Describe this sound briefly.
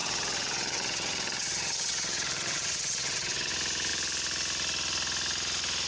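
BCS walk-behind power tiller with a Lombardini engine running steadily while its rotary tines till the soil.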